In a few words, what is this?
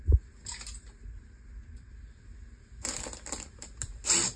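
cordless drill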